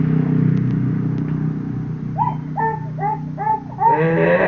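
An animal calling: four short rising-and-falling calls about two and a half seconds in, then a longer, louder wavering call near the end, over a steady low hum.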